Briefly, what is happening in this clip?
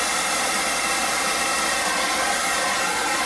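Handheld hairdryer blowing steadily: an even rush of air with a faint motor whine. It is warming the plastic cover film of a diamond painting canvas to soften the glue underneath and smooth out creases.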